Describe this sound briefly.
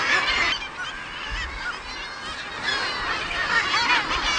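Seabird colony calling: many birds' short calls overlapping in a dense chorus.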